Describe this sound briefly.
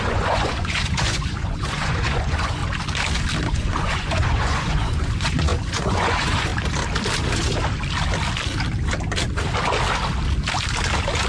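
Sea water sloshing and lapping against the hull of a small drifting outrigger boat, in uneven washes over a steady low rumble.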